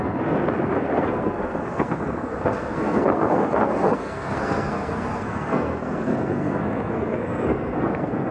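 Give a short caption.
Wind rushing over the microphone of a cyclist's camera while riding in traffic, with the running engines and tyres of the cars around it.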